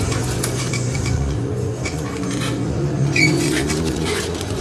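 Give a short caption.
French bulldog growling low during a tug game while the plastic bag in its mouth crinkles and rustles as it is shaken.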